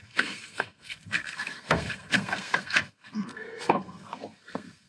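Clatter of metal parts and hand tools being handled on a BMW N55 engine's crankshaft damper pulley and its bolts: a quick run of sharp clicks and knocks, with a short pitched rubbing sound about three and a half seconds in.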